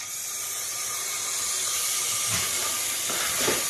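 Can of expanding spray foam hissing steadily as foam is forced through its narrow applicator tip into a lawn mower tire, starting a moment in. A few soft knocks near the end.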